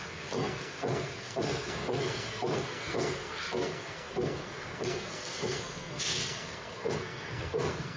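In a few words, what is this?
plastic wrapping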